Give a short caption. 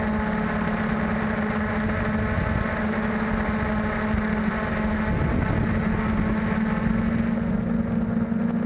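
Motors and propellers of a small camera drone, heard from on board.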